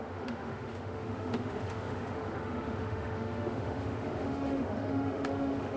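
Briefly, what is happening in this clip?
Chicken and vegetable curry cooking in a wok in freshly added coconut milk, stirred with a wooden spatula that scrapes and taps the pan now and then, over a steady hum.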